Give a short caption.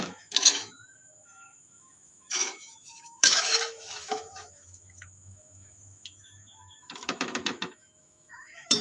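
Metal slotted skimmer clinking and scraping against a wok and bowl as boiled beans are lifted out to drain, in a series of separate knocks and clatters.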